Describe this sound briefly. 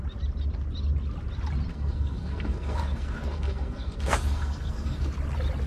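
Steady low rumble of wind on the microphone during a spinning-rod cast.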